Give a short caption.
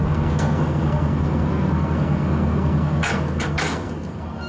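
Excavator diesel engine running steadily under load, heard from inside the cab.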